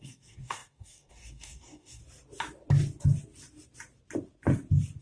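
Wooden rolling pin rolling dough back and forth on a floured board, a quick irregular series of short, soft rubbing strokes as a paratha is rolled out.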